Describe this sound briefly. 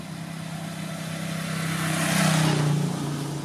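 Motor vehicles passing one after another on a nearby road, each one's engine swelling and fading away.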